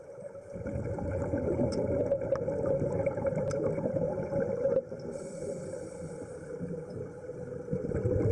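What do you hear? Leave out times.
Scuba diver breathing through a regulator, heard underwater.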